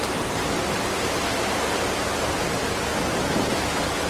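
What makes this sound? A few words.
wind and sea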